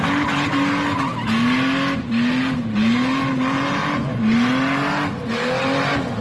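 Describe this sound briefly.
Car doing a burnout: the engine is revved hard.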